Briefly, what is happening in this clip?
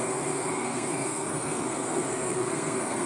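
Handheld gas blowtorch burning with a steady, unbroken rushing hiss as its flame singes goat feet.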